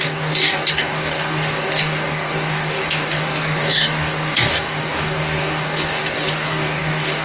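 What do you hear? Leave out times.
Small metal clicks and clinks of a hand tool and loose parts against a chainsaw, irregular, as fallen muffler gaskets are fished out from around the bolt.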